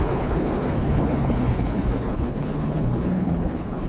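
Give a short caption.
Riding noise from a Super73 electric bike: steady wind rumble on the handlebar microphone mixed with tyre noise on brick paving.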